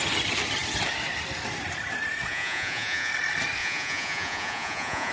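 Radio-controlled cars running on a dirt track, their motors giving a high whine that rises and falls in pitch as they speed up and slow down.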